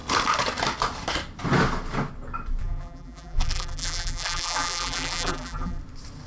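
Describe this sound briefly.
A cardboard trading-card box and its foil card packs being torn open and handled, in an irregular run of rips and crinkling rustles.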